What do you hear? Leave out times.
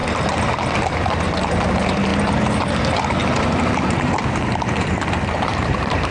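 Many horses' hooves clip-clopping on an asphalt road as a group of horses walks along together, the hoofbeats close and overlapping in a dense, irregular patter.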